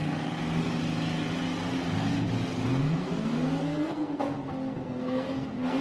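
Several demolition derby cars' engines running at once and revving, one climbing steeply in pitch about two and a half seconds in and another rising near the end.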